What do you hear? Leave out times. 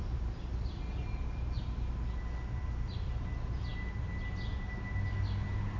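Street ambience: a steady low traffic rumble from passing and idling cars.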